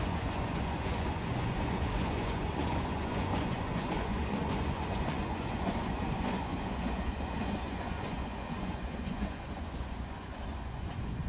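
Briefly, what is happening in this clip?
Railway wagons of a goods train running past at close range, steel wheels rolling over the rails.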